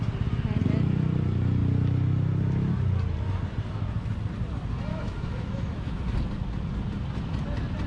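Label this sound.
vehicle engine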